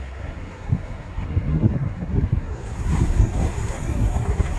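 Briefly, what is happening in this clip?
Onboard sound of a remote-control 4x4 car driving over a bumpy dirt track: wind buffeting the microphone, with irregular jolts and rattles as the car hits bumps and loose dirt.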